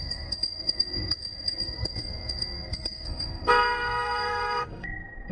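Loud Bicycle Horn, a car-style horn mounted on a bicycle, sounding one blast of a little over a second, two close tones together. Before it there is a steady high whine with regular light ticks, and just before the end a second loud, lower-pitched tone begins.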